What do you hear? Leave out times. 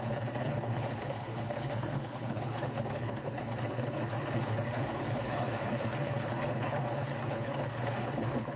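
Heavy rain pouring steadily during a thunderstorm, with a steady low hum underneath.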